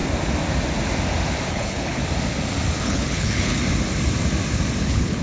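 Wind buffeting the microphone with a fluttering low rumble, over the steady hiss of surf breaking on a sandy beach.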